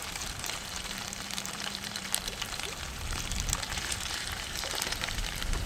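Cream-and-Parmesan pasta sauce simmering in a Trangia sauté pan over a spirit burner: a faint sizzle of many small pops and bubbles. A low rumble comes in about halfway through.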